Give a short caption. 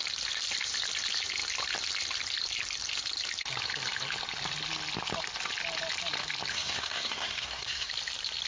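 Food frying in hot oil: a steady sizzle thick with fine crackles and pops.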